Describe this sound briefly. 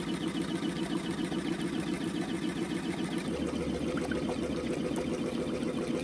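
Gold shaker table running: its drive mechanism and vibrating deck make a steady, fast mechanical rattle, with water washing over the deck.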